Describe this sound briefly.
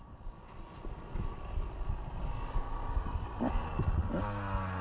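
KTM 150 two-stroke dirt bike engine revving up and down over and over.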